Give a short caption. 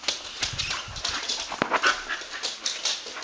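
Terrier cross mouthing and chewing a neoprene squid toy: a dense, uneven run of clicks and rustles.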